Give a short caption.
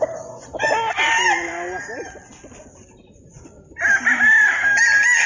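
Gamefowl roosters crowing.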